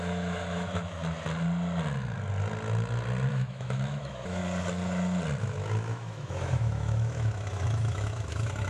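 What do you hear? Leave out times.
Sonalika DI 22 compact tractor's diesel engine running while working a field with a harrow.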